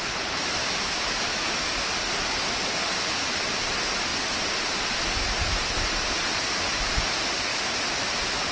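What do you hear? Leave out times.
Tall waterfall plunging into its pool: a steady rushing hiss of falling water.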